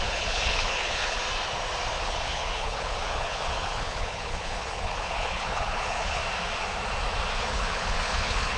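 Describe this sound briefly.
Boeing 737-900ER's CFM56-7B jet engines running at taxi power as the airliner rolls slowly past close by.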